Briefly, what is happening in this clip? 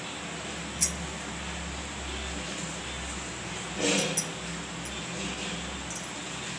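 Light handling sounds as wheat-flour momos are set into the cups of an aluminium steamer plate.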